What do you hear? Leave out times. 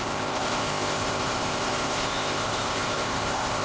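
Kitfox amphibious floatplane's engine and propeller droning steadily in cruise flight, heard from inside the cabin.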